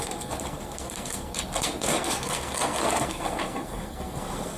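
Plastic bag of grated cheese rustling and crinkling as it is handled, with scattered small clicks and two sharp knocks close together about one and a half seconds in.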